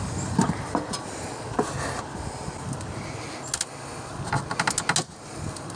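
Handling noises as wooden hive boards and gear are moved: a few light knocks, then quick clusters of sharp clicks about three and a half and four and a half seconds in.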